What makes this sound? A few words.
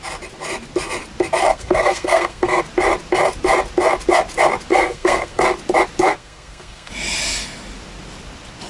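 pencil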